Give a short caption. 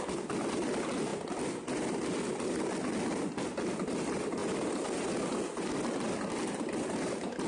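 Fireworks display: a few bangs and falling whistles from rockets.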